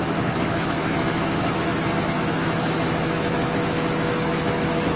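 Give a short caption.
Turntable-ladder fire truck's engine running steadily while the ladder is worked from its turntable controls.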